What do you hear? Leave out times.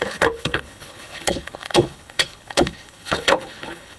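Hatchet chopping wood, pointing the ends of wooden stakes against a log block.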